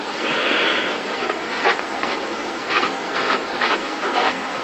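Quick, short rubbing strokes against a surface, about three a second, with a longer stroke near the start and a sharper, louder one about two seconds in.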